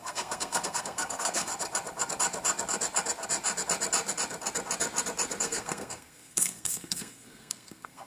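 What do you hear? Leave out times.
Metal scratcher coin scraping the coating off a lottery scratch ticket: runs of quick rasping strokes with several short pauses between them.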